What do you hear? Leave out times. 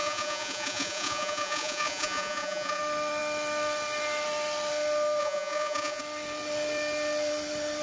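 CNC router spindle whining steadily as its bit carves a relief pattern into a wooden panel, with the noise of the cutter chipping through the wood underneath.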